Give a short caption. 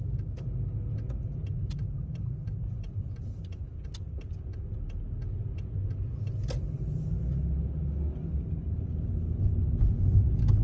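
Car driving, heard from inside the cabin.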